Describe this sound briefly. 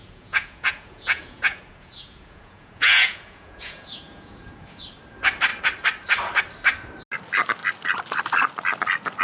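A duck bathing on water, splashing with sharp bursts that grow into dense, continuous splashing.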